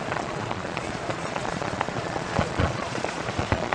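Fireworks crackling: a dense, rain-like hiss of many small pops and crackles, with scattered louder pops through it.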